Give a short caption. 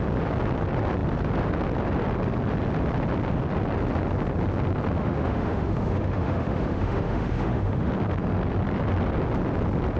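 Gusty wind buffeting the microphone over the steady running of a DJI F550 Flamewheel hexacopter's six motors and propellers in a hover, with a thin high whine above.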